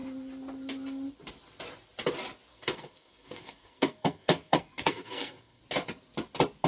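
A steady held tone for about two seconds, then a string of sharp knocks and clatters of hard objects, several a second and thickest near the end.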